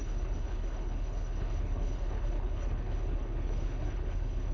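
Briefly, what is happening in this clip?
Shuttle bus driving, heard from inside the cabin: a steady low engine and road rumble.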